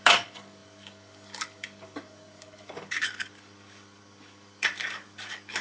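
Eggs being cracked on and into a stainless steel tray: two sharp knocks in quick succession near the start, then scattered lighter clicks and a short crackle of shell.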